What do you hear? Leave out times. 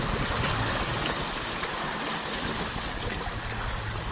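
Water rushing and splashing against a rowing boat's hull and oar blades as the crew rows hard, with wind noise on the microphone.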